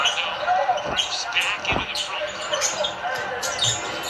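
Basketball bouncing on a hardwood court, with two clear bounces about a second apart near the middle, amid short high sneaker squeaks.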